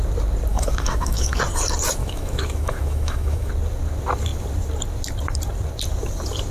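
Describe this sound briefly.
Close-miked chewing with many scattered crisp crunches, as crispy fried chicken and raw vegetables are bitten and chewed, over a steady low hum.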